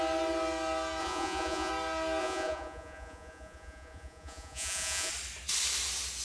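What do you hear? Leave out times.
Union Pacific diesel freight locomotive sounding its multi-chime air horn for the crossing.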